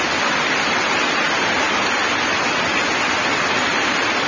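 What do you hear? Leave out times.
Heavy rain falling steadily onto wet ground and puddles, a dense, even splashing hiss.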